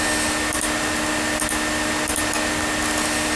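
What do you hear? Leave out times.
Computer mouse clicking irregularly, the clicks often coming in quick pairs, over a steady background hum.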